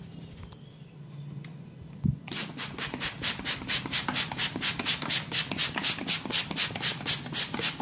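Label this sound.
hair rubbing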